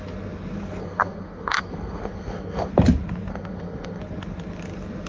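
A few short knocks and clicks of movement over a steady low hum: a sharp click about one and a half seconds in is the loudest, then a low thump about a second later, and faint small ticks near the end.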